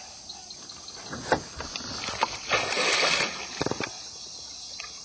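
Knocks against a small boat and a short splash of water about three seconds in, over a steady chirping of night insects.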